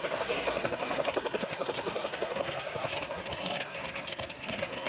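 Bell 47 helicopter in flight: its piston engine runs with a rapid, even rotor beat. The beat grows a little fainter after about three and a half seconds as the helicopter banks away.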